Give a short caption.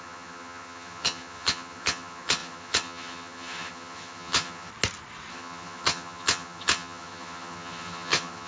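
Sharp knocks of a metal bank stick being worked into frozen ground.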